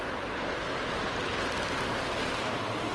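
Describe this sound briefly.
Mitsubishi Lancer Evolution rally car approaching at speed on a gravel stage, tyres crunching over the loose surface.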